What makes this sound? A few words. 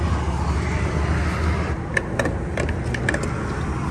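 fuel pump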